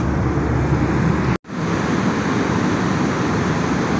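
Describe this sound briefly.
Steady drone of an airliner's passenger cabin in flight.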